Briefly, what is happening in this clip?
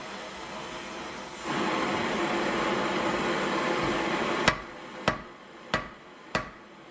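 Hand hammer forging a red-hot iron bar on an anvil.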